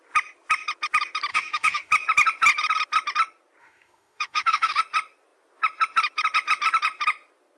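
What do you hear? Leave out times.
Common moorhen calls recorded for use as a hunting call.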